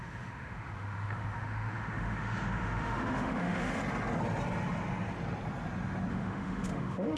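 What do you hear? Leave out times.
A passing road vehicle heard through the car's open window.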